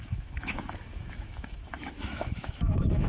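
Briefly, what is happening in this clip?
Two desi zebu bulls fighting head to head: hooves scuffing and stamping on dry dirt and the knock of horns and heads.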